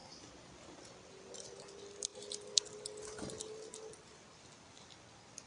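Great tit at a wooden seed-filled bird table: a short run of sharp clicks and taps from its beak and claws on seed and wood, about one and a half to three and a half seconds in.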